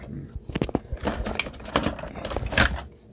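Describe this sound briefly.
Plastic clicks, rattles and knocks from hands working the latches and body of a switched-off Shark Multivac NH15 vacuum while trying to release its canister body.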